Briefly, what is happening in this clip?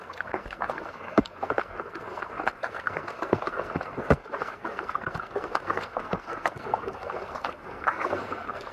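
Kayak paddling: the paddle splashing and dripping water on each stroke, with water washing along the hull and a few sharp knocks.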